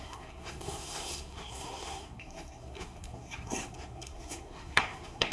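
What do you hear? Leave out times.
Chopsticks and spoons clicking and scraping against plates and bowls while two people chew their food.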